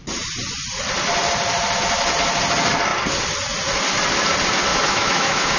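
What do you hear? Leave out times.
Paint sprayer spraying the ceiling through an extension-pole gun.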